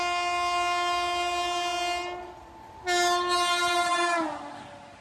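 WAP-7 electric locomotive horn sounding two long blasts on a fast run through a station, the second one falling in pitch near its end as the locomotive goes past.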